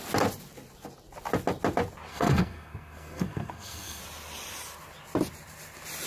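Hard plastic clacks and clicks of a BMW F31 wagon's outer tail-light unit being worked loose and pulled from its mounting clips. Several knocks come close together at first, then a single sharp click later on.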